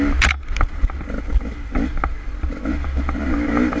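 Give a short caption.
Dirt bike engine running hard, its pitch rising and falling over and over as the throttle is opened and rolled off.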